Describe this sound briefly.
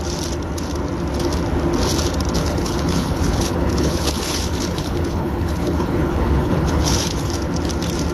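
Automotive paint spray gun hissing in repeated short passes as clearcoat is sprayed over a spot repair, over a steady low hum of machinery.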